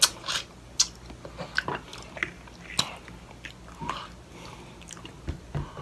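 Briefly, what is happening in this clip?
Close-miked chewing and wet mouth sounds of a person eating baked chicken, with many sharp smacks and clicks at irregular intervals.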